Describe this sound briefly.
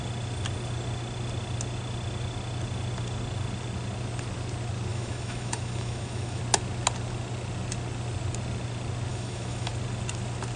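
Lock pick and tension wrench working the pins of a Medeco Biaxial cylinder lock.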